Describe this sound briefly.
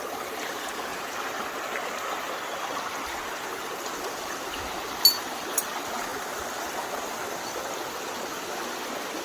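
Shallow rocky forest creek running steadily over stones.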